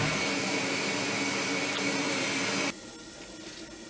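A steady whir of a running machine, like a fan, that cuts off abruptly about three seconds in, leaving a faint hiss.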